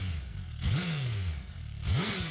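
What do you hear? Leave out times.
2021 Suzuki Hayabusa's 1,340 cc inline-four idling steadily.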